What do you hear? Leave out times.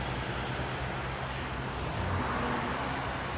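Airbus A330-900neo's Rolls-Royce Trent 7000 turbofans running at low taxi thrust.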